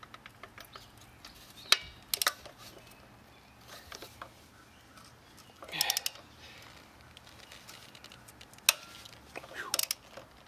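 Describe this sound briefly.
Socket ratchet clicking in short bursts, with metal clinks of wrenches, as a stubborn engine mounting nut on a Puch Maxi moped is worked loose. The nut is hard to break free because it was set with blue Loctite.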